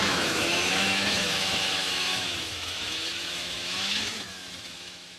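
A chorus of dogs howling together, many overlapping wavering tones held at once, fading out near the end.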